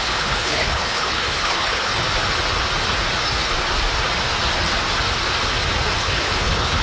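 Steady, even outdoor rushing hiss with no distinct calls or impacts, like rain, wind or running water.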